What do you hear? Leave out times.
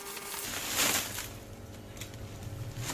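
Bubble wrap and a plastic bag crinkling and rustling as they are pulled off a folded plastic storage box.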